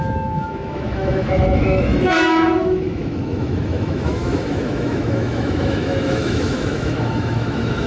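Ex-Tokyo Metro 6000 series KRL commuter electric train gives one short horn blast about two seconds in as it comes into the station. After that it runs alongside the platform with a steady rumble of wheels and motors.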